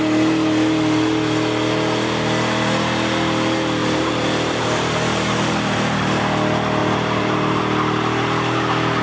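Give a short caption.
Fox-body Ford Mustang doing a long burnout: the engine is held at high revs while the rear tire spins and smokes against the road.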